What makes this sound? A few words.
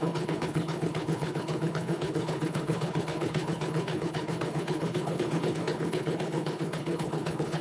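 embroidery machine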